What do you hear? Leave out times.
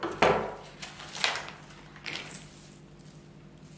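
Irregular clicks and knocks of objects being handled.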